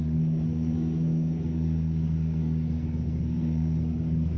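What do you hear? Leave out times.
Cabin drone of an ATR 72-200 turboprop airliner on its landing approach, heard inside the cabin: the propellers and engines make a loud, steady hum of several low held notes.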